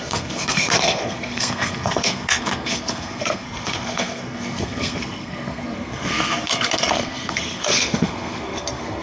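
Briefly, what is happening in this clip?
Plastic DVD keep case being handled and opened, with a scatter of sharp clicks and snaps as the case is opened and the disc is unclipped from its centre hub.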